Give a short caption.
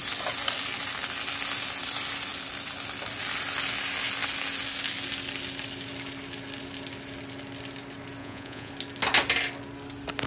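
Chicken pieces sizzling as they fry crispy in hot oil in a pan. The sizzle swells louder a couple of times, over a steady low hum.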